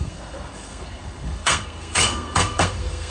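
Hammer striking metal parts of a ceiling fan motor: four sharp taps within about a second, starting nearly one and a half seconds in, the second one leaving a brief metallic ring.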